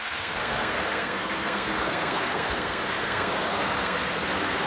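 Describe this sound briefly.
Hard-surface tile-cleaning extraction wand spraying hot water and vacuuming it back up as it is pushed over ceramic tile.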